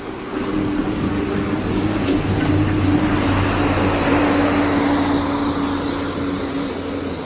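A large motor vehicle passing close by: a steady low engine drone that swells from about half a second in and fades away near the end.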